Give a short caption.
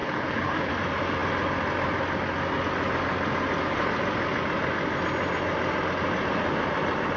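Peterbilt 389 semi truck's diesel engine idling steadily.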